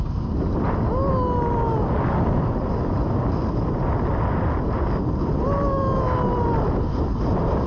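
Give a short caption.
Wind rushing over a GoPro's microphone during a fast run down a groomed ski slope, with the hiss of sliding over snow underneath.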